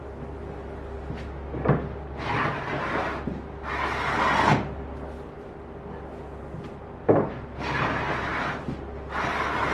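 Hand plane taking shavings from a solid-wood desktop: four rasping strokes of about a second each in two pairs, each pair preceded by a sharp wooden knock.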